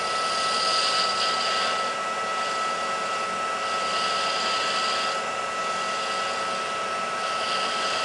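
Metal lathe running with a steady motor and gear whine while a cutting tool turns a taper on a stainless steel rifle muzzle brake. A higher cutting hiss swells and fades three times as the tool makes its passes.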